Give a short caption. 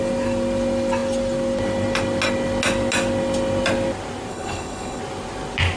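Several sharp clicks of a plastic knife against a ceramic plate over a steady electrical hum.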